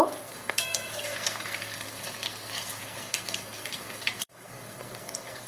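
Potato and shoti-starch fritters deep-frying in hot oil in a steel kadai, sizzling steadily while a metal spatula turns them. The sound breaks off for a moment about four and a half seconds in.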